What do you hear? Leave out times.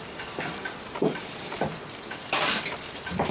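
A metal-headed tool is set down on a wooden workbench with a brief rattling clatter. Scattered light knocks and a short swish follow as a tomahawk is picked up and handled.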